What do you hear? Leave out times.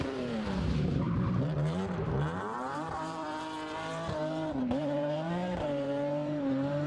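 Several rally cars, one after another, driven hard on a tarmac stage: engines revving up and dropping away through gear changes and lifts, with tyre squeal as they slide and spin their wheels.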